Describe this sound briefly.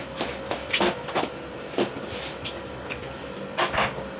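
Eating watermelon by hand.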